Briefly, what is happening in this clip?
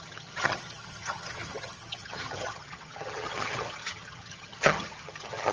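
Floodwater rushing into a clogged culvert inlet, with irregular splashes and scrapes as a long-handled tool jabs at the debris blocking the pipe mouth.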